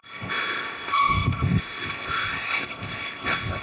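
A single short, high-pitched car horn chirp about a second in, dipping slightly in pitch and then holding. Steady outdoor noise with a low rumble follows.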